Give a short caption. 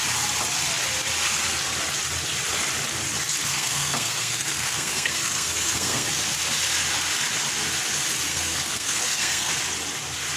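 Minced mutton and bitter gourd slices sizzling as they fry in a steel wok, with a wooden spatula stirring and scraping through them.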